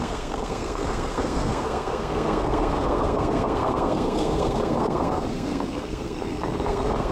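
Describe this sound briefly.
Bicycle being ridden over a rough trail.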